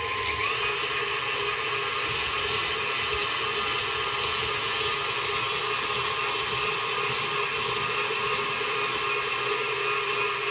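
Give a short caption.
KitchenAid stand mixer driving its spiralizer attachment as it peels, cores and slices a pear.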